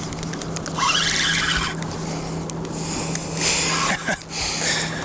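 A steady low motor hum at one unchanging pitch, with two short bursts of hissing noise, one about a second in and one about three and a half seconds in. A voice starts just at the end.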